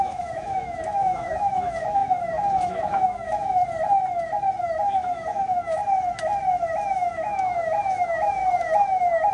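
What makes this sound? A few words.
siren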